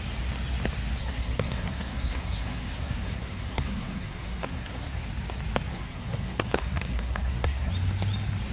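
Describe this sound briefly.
Steady rain falling, with many separate drops ticking close by and a low rumble underneath.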